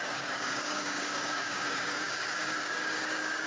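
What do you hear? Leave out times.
Tri-ang model train running on the layout's track: a steady high whine from the locomotive's electric motor over the rattle of wheels on rail.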